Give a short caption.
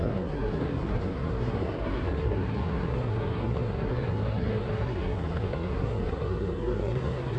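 Triumph Daytona 675R inline-three with a Yoshimura Alpha full exhaust, running at highway speed under a heavy blast of wind on the GoPro microphone.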